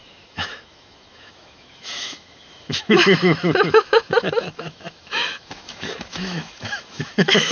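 A man and a woman laughing together, starting about two and a half seconds in after a couple of short, soft sounds.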